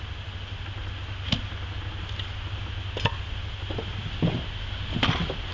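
Wooden beehive pallets built from pressure-treated 2x4s knocking against each other as they are handled and nested on a stack: a few separate sharp wooden knocks.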